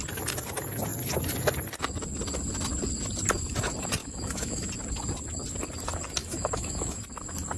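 Close-miked chewing of a mouthful of curried meat eaten by hand, with a steady run of wet smacking clicks from the lips and mouth.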